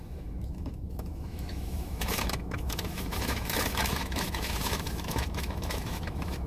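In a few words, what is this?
rustling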